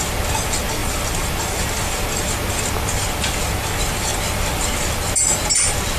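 Wire whisk stirring liquid chocolate cake batter in a mixing bowl, with faint light ticks of the wires against the bowl and two sharper clinks close together near the end.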